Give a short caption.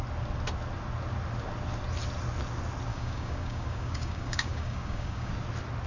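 Steady low mechanical rumble, with a few faint sharp clicks.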